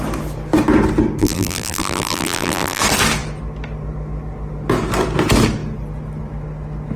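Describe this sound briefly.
A cardboard shoebox being handled and opened, with a sharp knock early on.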